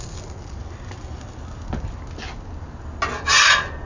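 A steel spatula scraping across a flat-top griddle as it is slid under a sandwich: one scrape lasting about half a second near the end, over a faint low hum.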